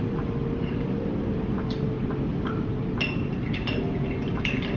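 A few faint clinks of a metal straw against a glass jar, over a steady low hum.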